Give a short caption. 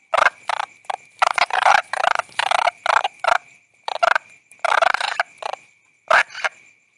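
Frogs and toads calling in quick runs of short, rattling croaks, broken by brief pauses, over a faint steady high-pitched tone.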